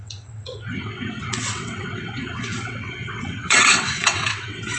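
Metal ladle stirring and scooping soup of fried tofu and fish balls in a steel saucepan. About three-quarters of the way through there is one loud clink of metal on metal, followed by a couple of lighter clinks.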